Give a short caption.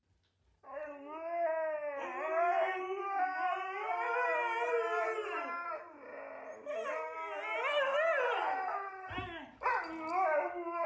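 Huskies 'talking'.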